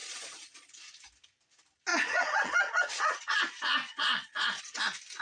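A man laughing heartily in a long run of quick bursts, about three a second, starting about one and a half seconds in. Before it comes a second or so of soft rustling as something is pulled from a box.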